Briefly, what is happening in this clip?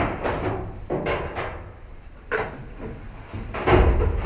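Rummaging at an office desk: a metal pedestal drawer open and things inside handled and shuffled, in a string of short scrapes, knocks and rustles.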